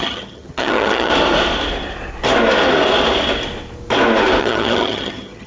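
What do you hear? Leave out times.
Countertop blender crushing ice with espresso and sugar, its motor running in pulses.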